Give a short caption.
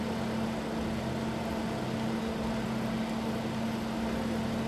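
Steady low machine hum with one constant droning tone throughout.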